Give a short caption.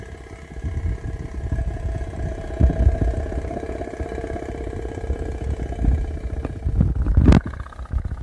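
Tin pop-pop boat's candle-heated steam engine putt-putting in a rapid low pulse.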